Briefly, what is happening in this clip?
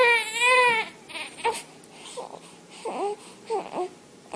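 Newborn baby crying.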